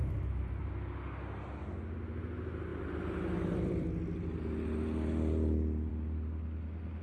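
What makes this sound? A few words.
car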